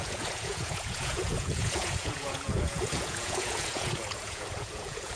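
Wind buffeting the microphone over the wash of small waves at the water's edge, with a few faint clicks.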